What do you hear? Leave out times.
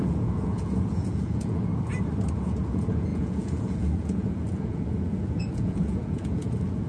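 Steady running rumble of an E6 series Komachi Shinkansen train heard from inside the passenger cabin, with a few faint clicks.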